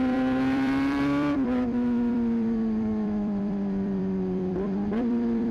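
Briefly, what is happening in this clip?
Yamaha YZF-R6 inline-four engine through an SC-Project aftermarket exhaust, under way. The revs climb and drop with several quick upshifts.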